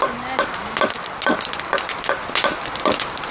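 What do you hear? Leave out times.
Hatchet splitting kindling on a log chopping block.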